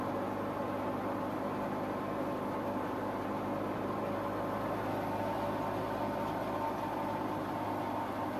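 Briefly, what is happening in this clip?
Belt-driven wheat thresher running at a steady speed off a Fiat tractor's PTO, threshing wheat under load: a loud, constant machine drone with a held whine over it.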